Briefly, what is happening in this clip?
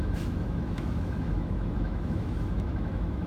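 Diesel railcar standing still with its engine idling, heard from inside the passenger cabin as a steady low hum with a few faint clicks.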